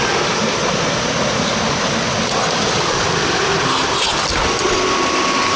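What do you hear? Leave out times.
Steady rush of a small rocky mountain stream running over stones.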